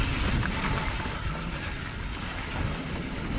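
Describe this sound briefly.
Mountain bike descending a dirt singletrack: wind buffeting the camera's microphone and tyres rolling over dirt.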